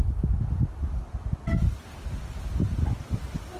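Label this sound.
wind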